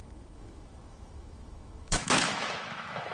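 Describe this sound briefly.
A few light clicks.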